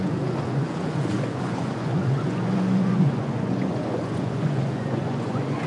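Boat engines running through rough inlet waves, their low hum wavering in pitch, under a steady wash of breaking water and spray.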